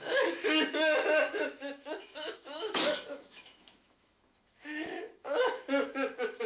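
A man's voice in convulsive, shaking outbursts of quick pulses, about four or five a second, in two runs with a pause of about a second near the middle.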